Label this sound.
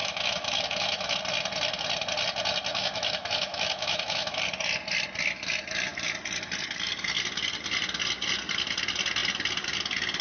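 car exhaust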